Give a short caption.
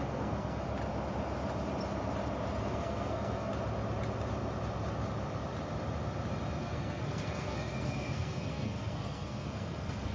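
Class 43 HST power cars' diesel engines working under power as a test train pulls away from a stop, with the coaches rolling past on the rails.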